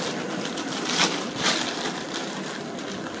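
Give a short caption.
A clear plastic bag of trail mix crinkling as it is handled and opened, in a series of sharp crackles.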